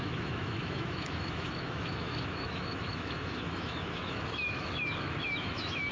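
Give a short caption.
Airbus A321 jet landing and rolling out: a steady low rumble from the engines.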